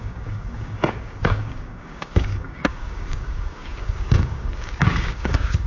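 A football being kicked and struck, about six sharp thuds at uneven intervals, over a steady low rumble.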